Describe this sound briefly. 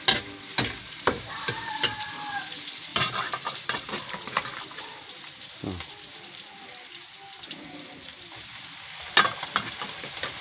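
Meat sizzling and frying in a wok over a wood fire, with a metal spatula stirring and scraping against the pan.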